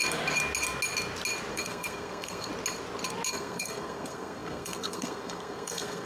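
Metal chopsticks clinking against a ceramic bowl as noodles are stirred and picked up: a quick, irregular run of light ringing clicks that thins out after about four seconds.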